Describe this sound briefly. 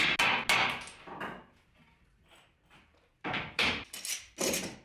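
Hammer or mallet blows knocking a hardwood bench rail's mitred corner joint into place: runs of quick, sharp knocks on wood with short pauses between them.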